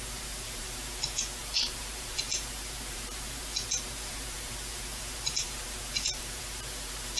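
Computer mouse clicking: about a dozen faint, sharp clicks at uneven intervals, several in quick pairs, over a steady low hum.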